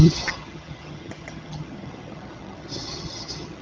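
A brief low voice sound at the very start, then a few faint scattered clicks and a soft rustle near the end, picked up by a webcam call microphone.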